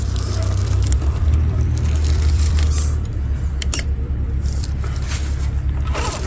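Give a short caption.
RC scale crawler's electric motor and gearbox whining as it crawls over rock, the pitch gliding up and down with the throttle, over a steady low rumble.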